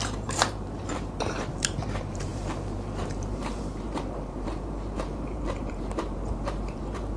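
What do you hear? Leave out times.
People eating at a table: chewing and crunching picked up close on a clip-on microphone, with a few sharp clicks of spoons on plates, over a steady low hum.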